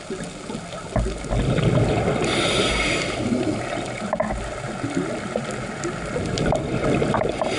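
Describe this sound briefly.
Scuba regulator breathing heard underwater.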